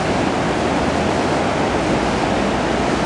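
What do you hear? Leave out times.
Steady, loud rush of the Río Saja in flood, a fast, high river pouring past.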